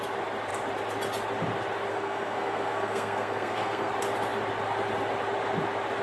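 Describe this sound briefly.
A turnip being peeled by hand with a paring knife, with faint small clicks of the blade, over a steady motor hum.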